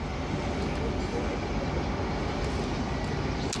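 Steady low rumbling outdoor background noise with no distinct events, and a short click near the end.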